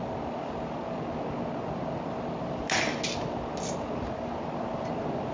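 A bat strikes a softball off a batting tee about two and a half seconds in with one sharp crack, followed by two fainter knocks within the next second. A steady hum runs underneath.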